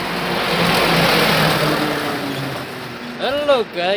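A motor vehicle passing on the road: engine and tyre noise rises and then fades over about three seconds. A voice speaks briefly near the end.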